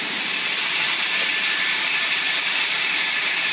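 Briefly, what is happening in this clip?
Sawmill machinery running: the steady, loud hiss and whine of saws and roller conveyors.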